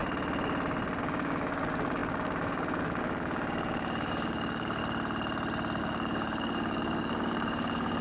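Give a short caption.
Wooden fishing boat's engine running steadily as the boat travels under way.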